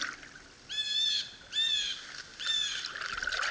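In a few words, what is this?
canoe paddle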